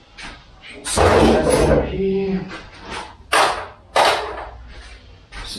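Handling noises at a workbench while small parts are put away: a longer scraping clatter about a second in, then two sharp knocks a little under a second apart.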